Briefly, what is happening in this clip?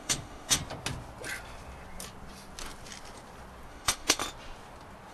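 Irregular metallic clinks and clicks of a ratchet, socket and caliper bolts as a truck's front brake caliper is unbolted.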